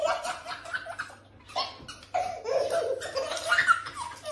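A baby belly-laughing and giggling in a string of short, high-pitched bursts.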